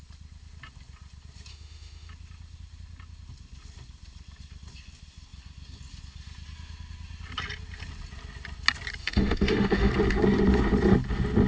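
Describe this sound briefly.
A boat's outboard motor runs at a low, steadily pulsing idle.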